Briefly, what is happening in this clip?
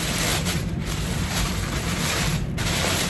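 Tissue paper rustling as hands dig through a packed box, in irregular crinkles and scrapes.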